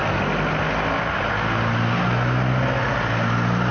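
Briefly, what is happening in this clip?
Street traffic beside a Darjeeling Himalayan Railway steam locomotive.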